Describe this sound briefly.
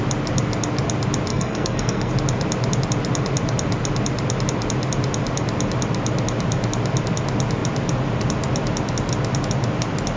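Steady low hum overlaid with sharp, high-pitched clicks that start out sparse and gradually speed up into a fast, even ticking.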